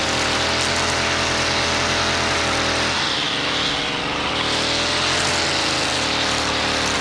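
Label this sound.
string trimmer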